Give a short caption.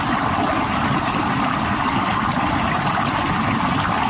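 Stream water rushing over rocks, a steady, unbroken rush.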